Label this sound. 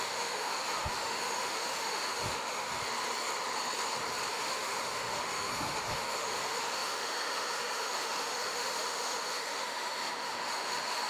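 coffee roaster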